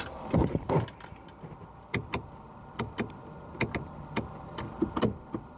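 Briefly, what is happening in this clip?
Irregular sharp clicks, well over a dozen spread through the time, from the dashboard switches and buttons of a 2000 Toyota Yaris being pressed while the light switch and display brightness are worked, with brief rustling in between.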